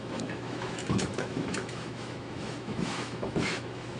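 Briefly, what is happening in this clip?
Canvas duffel bag being handled and lifted: fabric rustling and shifting, with a few soft knocks.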